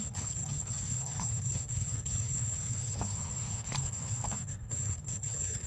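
Steady high-pitched drone of insects, with a low rumble underneath and a few faint ticks scattered through.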